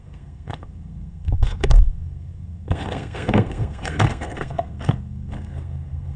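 Cardboard packaging and paper being handled: a sharp knock about two seconds in, then a couple of seconds of rustling and scraping as the cardboard box insert is lifted and the paper user manual is pulled out.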